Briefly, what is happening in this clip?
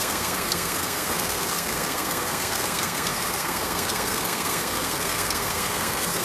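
Rain falling steadily: a dense, even hiss and patter of drops.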